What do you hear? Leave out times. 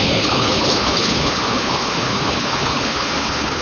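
Outdoor ambience of wind and distant town traffic as a steady wash of noise.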